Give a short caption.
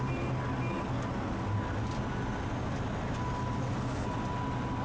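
Fire engines' engines rumbling.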